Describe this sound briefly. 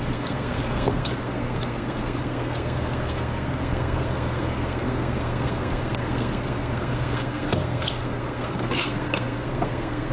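Steady running water with a low hum beneath it. Scattered light taps of a knife on a plastic cutting board come through as raw yellowtail is sliced.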